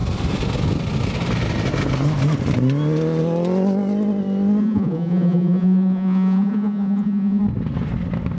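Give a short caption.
A World Rally Car's engine is driven hard on a gravel stage: it revs up through the gears with quick repeated upshifts.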